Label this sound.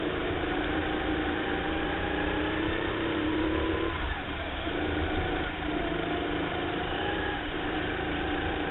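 go-kart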